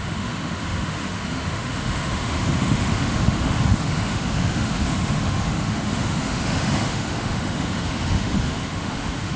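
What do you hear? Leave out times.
Ocean surf breaking and washing over rocks: a steady low rush that swells briefly a few times as waves crash, with wind buffeting the microphone.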